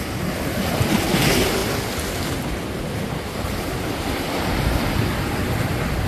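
Sea waves breaking and washing over rocks: a continuous rush of surf that swells about one and a half seconds in and again near five seconds, with wind rumbling on the microphone.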